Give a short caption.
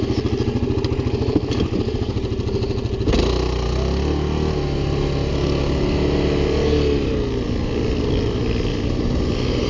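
Yamaha Grizzly 700 ATV's single-cylinder four-stroke engine running under way.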